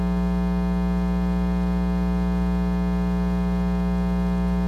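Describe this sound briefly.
Steady electrical mains hum, a constant buzz with many evenly spaced overtones and no change in pitch or level.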